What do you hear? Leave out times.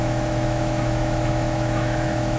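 Steady background hum with a constant hiss, several fixed tones held throughout with no change.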